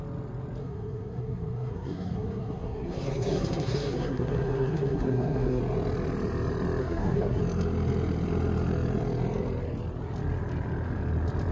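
Hangkai 3.6 hp outboard motor running steadily, pushing the small aluminium jon boat along at cruising throttle.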